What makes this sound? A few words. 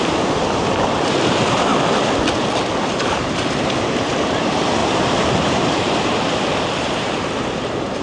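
ocean surf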